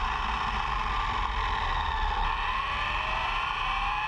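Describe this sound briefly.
ARRMA Typhon 6S electric RC buggy driving on asphalt, heard from its onboard camera: the brushless motor and geartrain whine, rising and falling in pitch as the car speeds up and slows, over a steady low rumble of road and wind noise.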